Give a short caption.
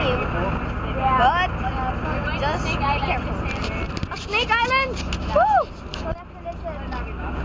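Tour boat's engine running with a steady low drone.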